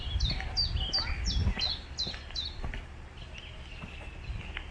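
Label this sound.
songbird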